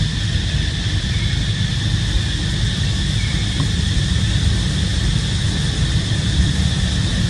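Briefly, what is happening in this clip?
Steady high-pitched drone of insects.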